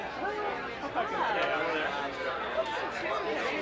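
Crowd chatter: many people talking at once, with overlapping voices and no single speaker standing out.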